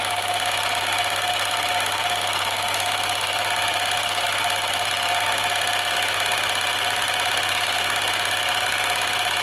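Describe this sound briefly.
Steady mechanical running sound, a whirring drone with several fixed tones that does not change.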